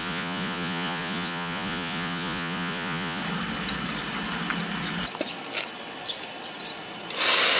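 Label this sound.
birds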